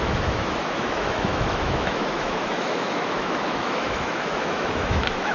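Steady rush of the shallow Virgin River flowing. Low buffets of wind hit the microphone now and then.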